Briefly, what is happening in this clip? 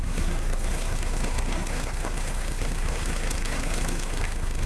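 A vehicle engine running, heard from inside the cabin as a steady low rumble.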